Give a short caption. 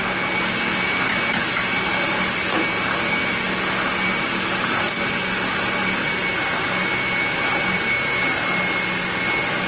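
Spindle sander running with a shop vacuum drawing dust through its base: a steady whining hum as a steel knife blank is pressed against the sanding drum.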